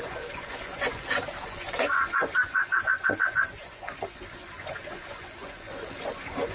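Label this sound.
animal call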